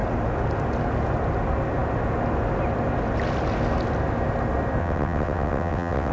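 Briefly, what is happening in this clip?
Steady low drone of ship engines running on the harbour water.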